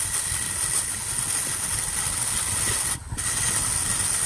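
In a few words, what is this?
wood lathe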